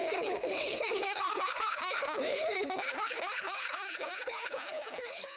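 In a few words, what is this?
children laughing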